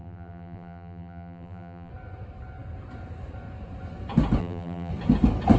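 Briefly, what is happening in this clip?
Level-crossing warning bell ringing with a steady repeating tone.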